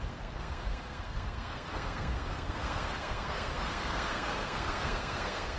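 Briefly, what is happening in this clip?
Geothermal vent at a hot spring giving a steady rushing hiss, with wind buffeting the microphone underneath. It starts and cuts off abruptly.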